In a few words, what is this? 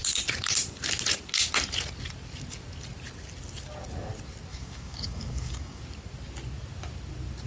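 slime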